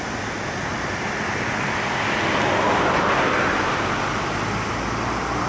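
A vehicle passing close by: a rushing noise that swells to a peak about halfway through and then fades.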